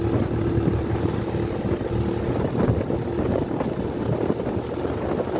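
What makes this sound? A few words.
vehicle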